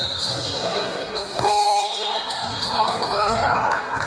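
A basketball bouncing on a hardwood court in a large, mostly empty arena, with players' voices. About one and a half seconds in there is a sharp knock, followed by a brief steady buzzing tone.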